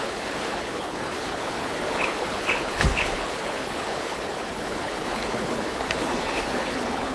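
Steady rushing outdoor noise, with one dull knock about three seconds in and a few faint high chirps just before it.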